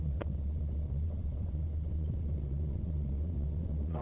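Atlas V rocket in ascent, its RD-180 main engine and two solid rocket boosters heard as a steady, deep rumble, with one brief click about half a second in.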